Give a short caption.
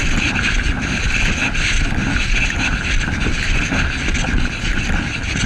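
Wind rumble on the microphone and steady movement noise from a camera carried along a trail, with many small scattered clicks and crunches.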